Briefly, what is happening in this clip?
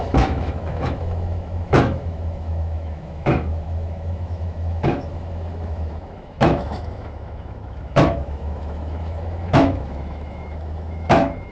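Heavy diesel earthmoving machine engine running steadily at a low pitch.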